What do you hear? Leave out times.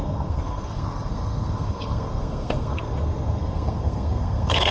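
Pentax K-3 Mark III DSLR shutter firing.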